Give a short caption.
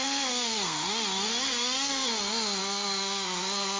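Large two-stroke chainsaw with a long bar cutting through the trunk of a big old tree in a felling cut. Its engine note keeps sagging and recovering under load as the chain works through the wood.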